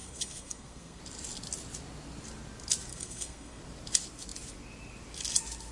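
Plastic pearl beads clicking lightly against each other and the needle as they are strung onto nylon thread, a few irregular small clicks.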